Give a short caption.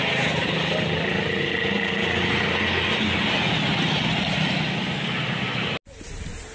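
Outdoor road noise.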